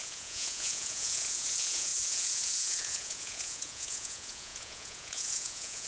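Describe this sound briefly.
Tall grass rustling as a person moves through it and pushes and handles the stalks and leaves.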